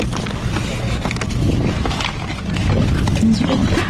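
Rustling and crinkling of paper, cloth and cardboard as hands rummage through a box of old items, a string of short sharp rustles and clicks over a low rumble, with faint murmuring voices near the end.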